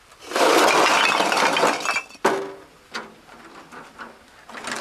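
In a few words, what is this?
building work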